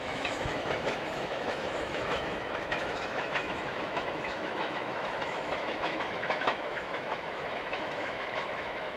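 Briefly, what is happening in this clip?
Freight train's wheels clicking and rumbling over the rail joints as the tail of the train, a caboose, rolls away, the sound fading gradually.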